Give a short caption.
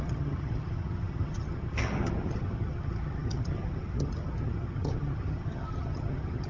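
Gunshots from other lanes of an indoor shooting range: four spaced shots, each with a long echoing tail.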